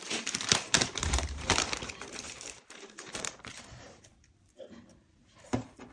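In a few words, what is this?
plastic bag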